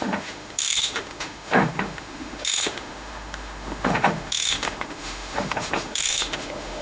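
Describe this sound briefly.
Socket ratchet clicking in irregular short bursts as it turns a Honda NTV 650 V-twin's crankshaft over by hand. The crank is being rotated to bring the FT timing mark to the notch with the cylinder on its compression stroke, for setting valve clearances.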